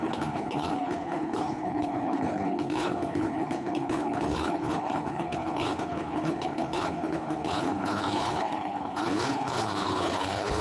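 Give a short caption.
Motorcycle engines running inside a steel-mesh globe of death.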